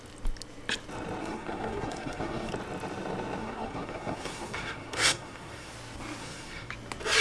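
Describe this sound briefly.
Disposable wooden chopsticks stirring instant ramen noodles in a paper bowl, rubbing and scraping against the bowl.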